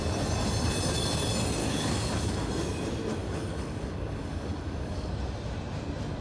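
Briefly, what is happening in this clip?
Long CSX mixed freight train rolling past, its steel wheels on the rails making a steady rumble. High-pitched wheel squeal comes and goes in several bouts.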